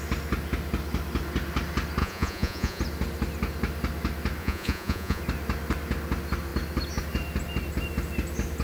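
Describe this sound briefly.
Diesel freight locomotive running with a fast, even pulsing beat and a steady low hum.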